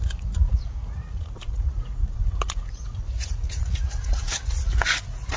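Low rumble of wind on the microphone, with scattered light clicks and scrapes: a puppy gnawing on a hard object, then a small monkey's steps on gritty dirt. The clicks come most thickly in the second half.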